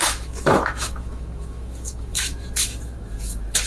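A deck of oracle cards being shuffled by hand: several short papery swishes and slaps, the loudest right at the start.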